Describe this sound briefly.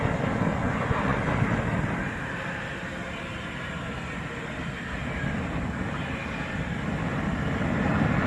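Borehole drilling rig running while it drills with air flushing, blowing dust and cuttings out of the hole.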